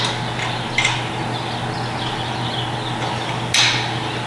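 Small clicks and taps of bolts and mount hardware being handled by hand on a metal roof rack, with one sharper click about three-quarters of the way through, over a steady low hum.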